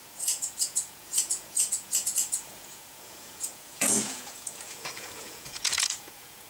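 Grooming scissors snipping a poodle's hair in a quick run of short, crisp cuts, about three to four a second. Two louder, sharper clacks follow, near three and a half and five and a half seconds in.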